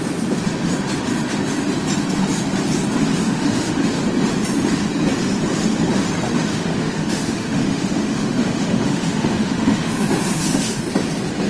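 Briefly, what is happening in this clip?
Freight cars of a Florida East Coast Railway train rolling past on the rails, a steady rumble of wheels on track.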